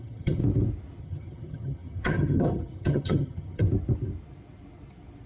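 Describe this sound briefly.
Kitchen knife cutting through a raw squash and knocking against a wooden cutting board.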